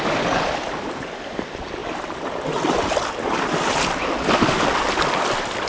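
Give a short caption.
Fast, shallow river current rushing and splashing close by, a steady wash of water noise with a few short low thumps.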